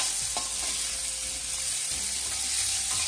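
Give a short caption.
Potato cubes sizzling in hot oil in a metal kadai while a steel spoon stirs them, scraping and knocking against the pan several times.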